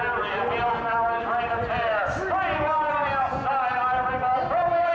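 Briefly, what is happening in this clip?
Race announcer's voice over a public-address loudspeaker, calling the harness race rapidly and without pause.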